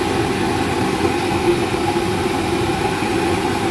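A steady mechanical hum over an even hiss, with no change in level.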